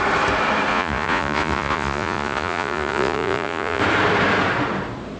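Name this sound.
model train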